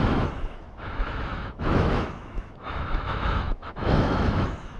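A person breathing close to the microphone, several breaths in and out in repeated swells.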